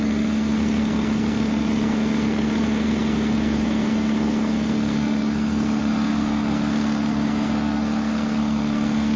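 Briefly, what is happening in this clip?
Engine of a large Industrial Brownhoist crane running steadily at constant speed while the crane is moved, a strong even hum with fast regular firing pulses underneath.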